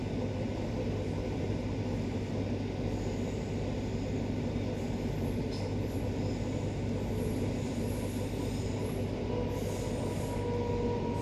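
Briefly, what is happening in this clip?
Cabin running noise of a Queensland Rail Walkers-built electric multiple unit (EMU) under way: a steady rumble of wheels on rail.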